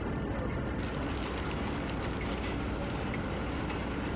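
Freight train of tank cars and hopper wagons rolling slowly away on the rails, a steady low rumble with scattered light clicks from the wheels.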